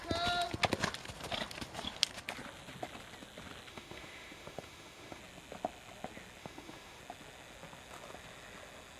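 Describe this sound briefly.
Horse trotting on an all-weather arena surface, its hoofbeats heard as soft, faint, irregular thuds.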